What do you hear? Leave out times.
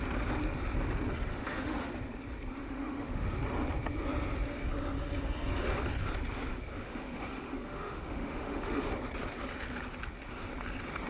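Wind buffeting a chin-mounted action camera while a Specialized Turbo Levo SL electric mountain bike rides a dry dirt trail at speed, its tyres rumbling over the ground. Frequent small knocks and rattles come from the bike over bumps, with a faint steady hum underneath.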